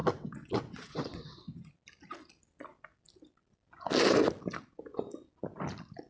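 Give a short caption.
Close-miked chewing of raw cucumber slices: a steady run of small wet crunches and mouth clicks.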